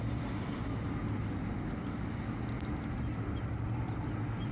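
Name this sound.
outdoor ambience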